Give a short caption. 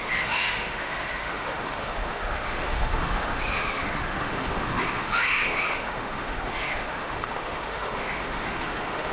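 Birds calling.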